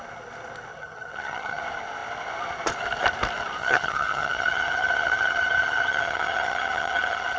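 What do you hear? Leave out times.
RC crawler truck's electric motor and gearbox whining as it drives, the pitch wavering up and down with the throttle and dropping away briefly a few times.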